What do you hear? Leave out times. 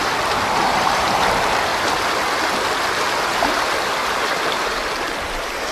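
Shallow mountain creek running over rocks in a riffle: a steady rushing and gurgling of water.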